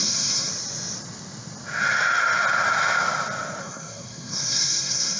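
A woman breathing slowly and deeply in a guided five-finger breathing exercise: a breath in through the nose, a longer, louder breath out through pursed lips from about two seconds in, then another breath in near the end.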